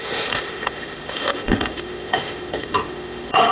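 A few sharp clicks and knocks from metal air compressor parts being handled on a workbench, the loudest about one and a half seconds in and again near the end, over a faint steady hum.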